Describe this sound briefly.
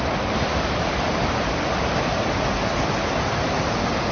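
Stream water rushing in white rapids over and between a line of stepping stones: a steady, unbroken rush of water.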